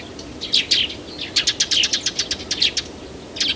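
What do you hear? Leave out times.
Songbirds chirping and singing.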